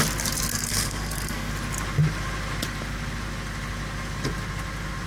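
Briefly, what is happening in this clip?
Hydraulic log splitter running steadily, its motor and pump getting louder each time the ram forces the wedge into a log.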